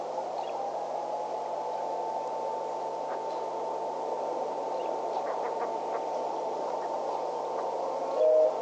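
Steady hiss and hum from a live webcam's microphone feed, with a faint steady whine. A short, loud two-pitched beep sounds about a second and a half before the end.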